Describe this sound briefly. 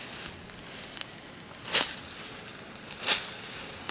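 Smouldering peat and brush fire crackling faintly over a low hiss.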